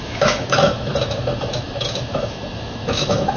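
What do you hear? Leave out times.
Metal clinks and knocks as a wrench loosens the single nut on a centrifuge's cast aluminium rotor bowl and the bowl is lifted off its spindle.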